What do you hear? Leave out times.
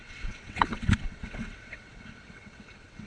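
Handling noise on a small waterproof camera.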